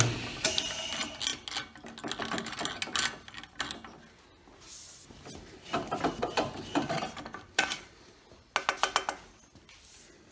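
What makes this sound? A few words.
drill press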